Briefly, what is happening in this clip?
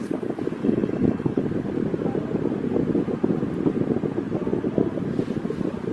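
A Mallory Eco TS 30 cm, 42 W desk fan is switched on with a click of its knob and spins up with a soft, gradually rising whoosh.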